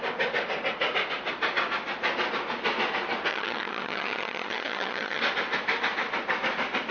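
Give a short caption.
Steam locomotive approaching under steam, its exhaust beating in a fast, steady rhythm over a continuous hiss.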